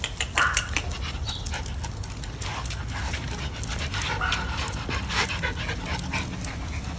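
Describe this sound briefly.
Miniature schnauzers panting, with scattered short clicks and scuffs.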